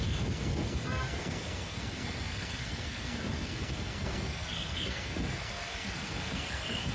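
Wind buffeting the microphone in an uneven low rumble. A few faint, short horn toots sound in the distance now and then.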